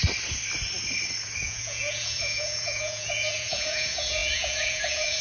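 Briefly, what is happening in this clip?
Jungle night-chorus ambience of insects, frogs and birds. A high chirp pulses steadily throughout.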